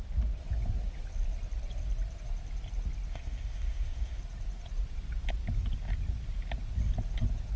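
Underwater rumble of flowing river water below a small weir, a steady low muffled churn, with scattered faint clicks and ticks throughout.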